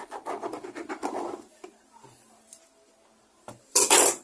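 Mini electric sewing machine stitching briefly through viscose-lycra knit, a faint fast rattle of the needle for a second or so. Near the end comes a short, loud scratchy rasp as the sewn fabric and thread are pulled out from under the presser foot.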